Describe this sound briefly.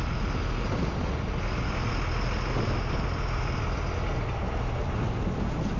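MAN 4x4 truck's diesel engine running steadily as the truck drives along, with road noise from the gravel track and some wind on the microphone.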